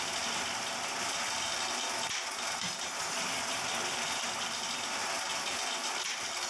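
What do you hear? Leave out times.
Motor-driven wire-bending machine running steadily with a continuous mechanical whir and rattle.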